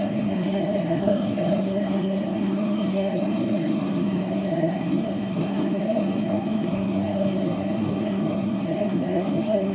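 Steady electric hum of an idling industrial sewing machine motor, running without stitching.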